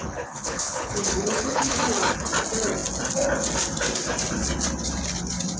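A dog panting close by, with a few faint wavering whimpers about a half to two and a half seconds in.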